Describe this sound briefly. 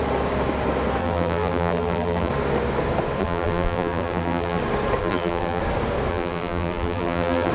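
Shantui DH17 crawler bulldozer's diesel engine running steadily under load as the blade pushes dirt and rocks.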